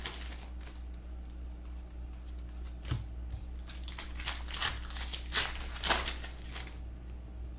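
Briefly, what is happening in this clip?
Trading card pack wrappers being torn open and crinkled by hand, in several short bursts of rustling spread through the stretch.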